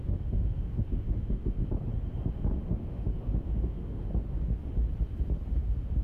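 Saturn V rocket's first-stage F-1 engines firing during launch: a loud, deep rumble full of rapid crackling.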